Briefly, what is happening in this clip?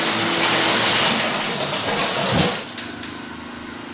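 A wrench clanking and scraping against the water heater's copper and brass pipe fittings as they are loosened: a run of sharp metal knocks and clicks.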